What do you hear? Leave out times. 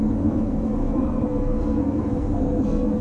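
Running noise heard inside a JR East E257 series limited-express train car at speed: a steady rumble of wheels on rail with a constant hum, and a few faint clicks.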